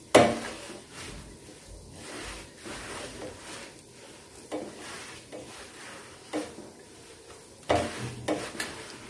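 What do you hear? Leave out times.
Hand kneading a crumbly pearl-millet and fenugreek dough with curd in a stainless steel plate: irregular knocks and scrapes of hand and dough against the steel, with soft squelching of the dough.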